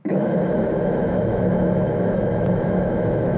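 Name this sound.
drone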